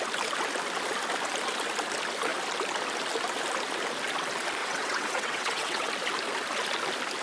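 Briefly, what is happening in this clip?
Running river water: a steady, unbroken rush of a stream flowing over rocks.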